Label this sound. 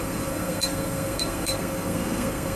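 paintbrush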